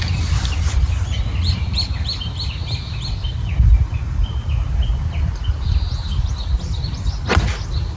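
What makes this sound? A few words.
golf club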